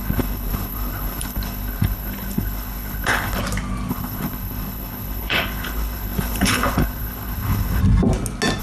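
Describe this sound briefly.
Metal serving spoon clinking and scraping against a ceramic plate and the cooking pan as stew is ladled out.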